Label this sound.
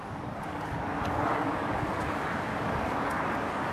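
traffic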